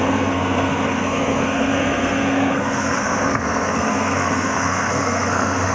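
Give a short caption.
Hyundai crawler excavator's diesel engine running steadily.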